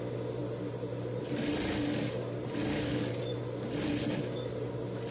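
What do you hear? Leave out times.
Sewing machine running as it topstitches the edge of a fabric bandana, a steady hum with several brief louder surges.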